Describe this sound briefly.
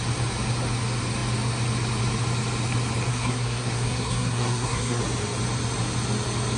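TIG welding stainless braces onto an exhaust manifold: a steady, even hiss with a low hum under it.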